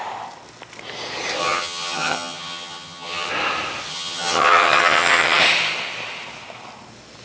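A man breathing slowly and heavily while holding a leg stretch, long breaths every couple of seconds, the loudest about four and a half seconds in.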